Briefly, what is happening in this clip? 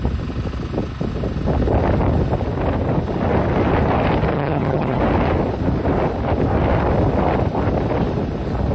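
Demolition excavator working on a wrecked concrete building: diesel engine rumbling under a continuous, irregular crunching and clattering of breaking concrete and falling debris. Wind buffets the microphone.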